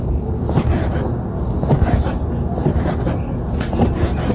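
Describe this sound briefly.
Kitchen knife chopping goat skin on a plastic cutting board.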